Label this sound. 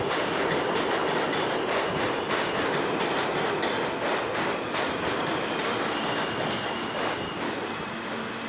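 subway train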